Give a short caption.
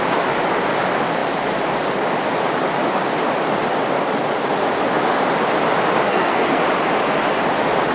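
Ocean surf breaking on a beach: a steady wash of waves with no distinct individual crashes.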